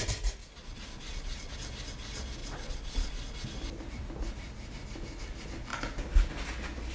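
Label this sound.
metal file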